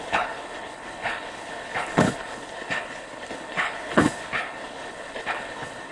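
Wooden sticks of a trap frame knocking and clicking together as they are handled: light taps throughout, with two sharp wooden knocks a couple of seconds apart and a smaller one near the end.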